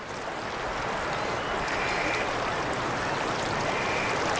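River water flowing, a steady rushing that fades in and grows gradually louder.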